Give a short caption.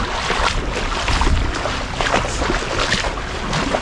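Shallow seawater sloshing and splashing while wading through it, with wind rumbling on the microphone.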